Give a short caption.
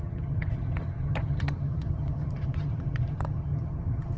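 Steady low hum of a car's idling engine, heard inside the cabin, with scattered small clicks and taps.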